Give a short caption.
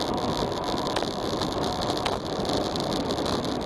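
Wind rushing loudly and steadily over a small action camera's microphone on a road bicycle descending at about 45–57 km/h. A few brief knocks cut through it.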